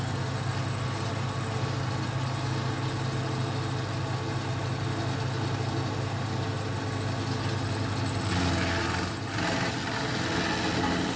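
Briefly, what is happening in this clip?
Tracked stump grinder's engine running steadily.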